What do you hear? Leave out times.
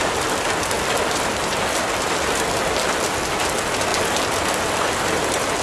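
Steady gentle rain falling, with many faint scattered ticks.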